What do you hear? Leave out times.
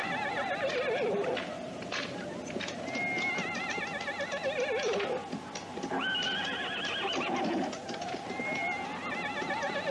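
Horses whinnying several times, each call a falling, wavering neigh.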